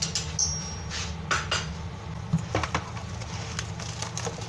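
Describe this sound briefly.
Metal spoon clinking and knocking against a stainless steel mixing bowl of marinating sliced beef.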